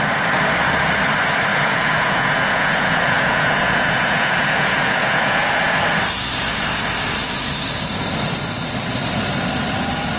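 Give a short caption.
Airbus H135's twin turboshaft engines and main rotor running up on the ground.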